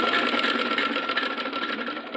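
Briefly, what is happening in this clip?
Sewing machine running and stitching fabric.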